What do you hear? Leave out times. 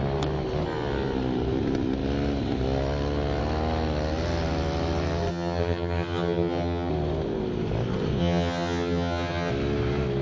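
Kawasaki KLX110's small single-cylinder four-stroke engine revving up through the gears and easing off again and again while ridden hard on a dirt track.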